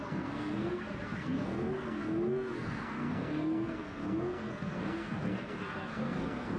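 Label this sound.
car burnout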